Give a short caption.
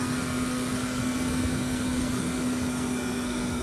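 Yamaha FZ6R motorcycle's 600 cc inline-four engine running steadily under a loud hiss of wind and road noise.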